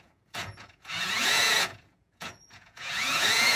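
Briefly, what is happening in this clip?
Battery drill cutting a 30 mm hole through a boat's hull.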